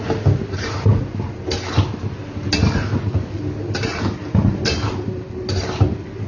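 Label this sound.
stirring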